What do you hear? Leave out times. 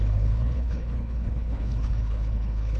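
Hyundai tracked excavator's diesel engine running under shifting hydraulic load as it pulls a house apart, with a few sharp cracks and crashes of breaking timber and debris.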